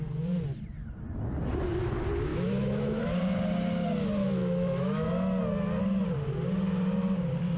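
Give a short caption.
FPV racing quadcopter's brushless motors and propellers whining, heard from the onboard camera.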